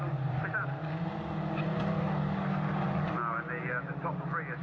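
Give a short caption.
Engines of a pack of racing hatchbacks, Peugeot 206 GTis among them, driving through a corner: several engines overlap, their pitch dropping and rising again and again as the cars pass one after another.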